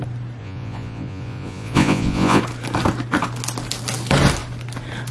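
Packing tape and the cardboard of a tightly taped shipping box being torn and pulled open by hand: irregular crackling rips and sharp ticks that start about one and a half seconds in.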